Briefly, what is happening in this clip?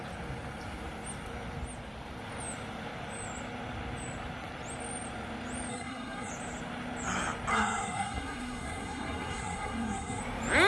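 A fire department heavy rescue truck's diesel engine idles with a steady hum.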